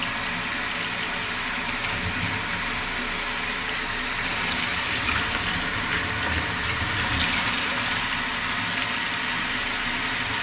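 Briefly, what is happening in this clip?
Kitchen sink tap running steadily, water pouring into the sink and down the freshly cleared drain.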